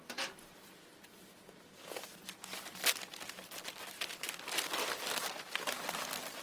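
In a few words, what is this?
rustling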